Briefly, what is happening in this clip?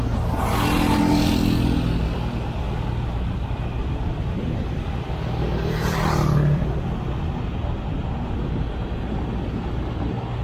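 Road traffic heard from a helmet camera on a moving e-bike.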